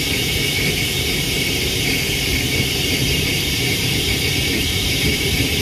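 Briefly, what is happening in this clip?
Steam hissing steadily from a standing LMS 8F steam locomotive, with a steady high tone in the hiss.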